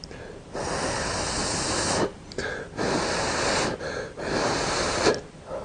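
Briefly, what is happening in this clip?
Close-up eating sounds of food taken with chopsticks from a pot.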